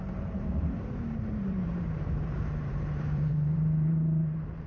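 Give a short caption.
Infiniti G35 coupe's 3.5-litre V6.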